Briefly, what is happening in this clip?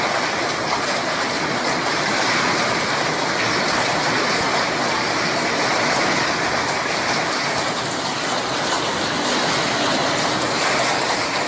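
Heavy hail pelting down, a dense, steady rush of countless hailstone impacts with wind.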